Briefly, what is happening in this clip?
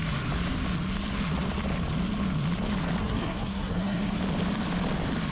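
Bicycle's knobby tyres rolling fast over a dirt and gravel track, a continuous hum that wavers with speed under a rush of wind and gravel noise.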